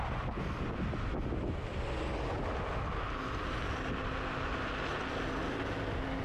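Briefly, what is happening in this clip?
Wind rushing over the microphone and tyres rolling on a paved path while riding an electric scooter at speed.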